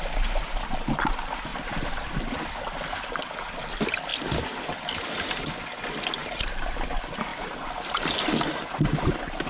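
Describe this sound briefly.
Gold pan being worked in water: water sloshing and trickling, with gravel and small stones clicking and scraping against the pan in irregular sharp taps.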